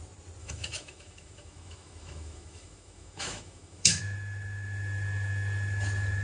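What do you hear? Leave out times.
Light metallic clicks and knocks as an iPhone logic board is handled and clamped into a metal board holder.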